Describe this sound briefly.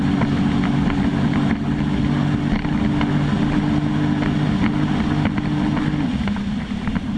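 Sea-Doo GTR 215 personal watercraft's supercharged three-cylinder engine running at a steady cruise, with water and wind noise.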